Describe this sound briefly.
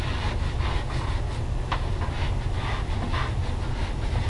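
A steady low rumble throughout.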